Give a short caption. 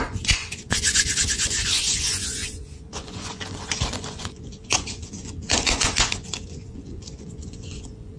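Fingers tapping and rubbing the crinkly plastic wrappers of large ball lollipops, in short bursts of quick clicks with quiet pauses between.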